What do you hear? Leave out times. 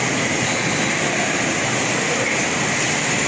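Steady, loud machinery noise around a large stator coil winding machine at work, an even rush with a constant high hiss.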